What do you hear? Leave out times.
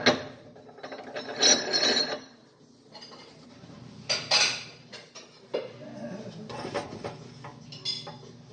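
Irregular metal clanks and knocks as a steel wheel with its tire is set onto an FMC tire changer's threaded center post and the clamping cone is fitted on top.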